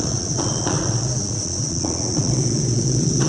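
Chalk tapping and scratching on a blackboard as script is written, a few faint strokes. Under it runs a steady high-pitched drone, the loudest sound, with a low hum.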